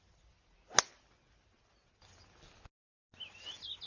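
A driver striking a golf ball off the tee: one sharp crack about a second in.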